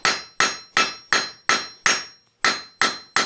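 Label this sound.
hammer on anvil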